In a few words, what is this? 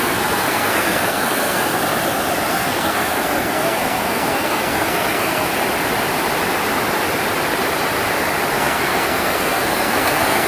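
waterfall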